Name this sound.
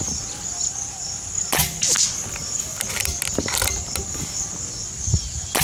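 air rifle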